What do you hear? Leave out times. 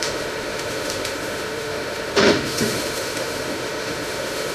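Steady sizzling from fat heating in a lidded cast-iron pan on the hob, over a faint steady hum. A few sharp knocks cut through it.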